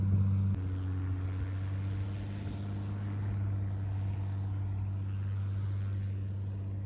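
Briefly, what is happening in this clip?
Cessna A188B AgTruck's piston engine and propeller running steadily at a distance, a low even hum.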